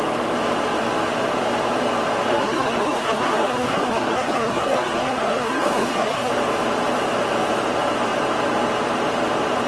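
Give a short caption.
Inside a stationary Isuzu Erga Hybrid city bus: a steady hum of ventilation fans and running machinery, with several fixed tones.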